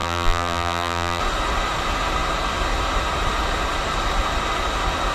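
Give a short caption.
Hot-air gun running steadily while heating plastic: an even blowing hiss with a constant fan whine.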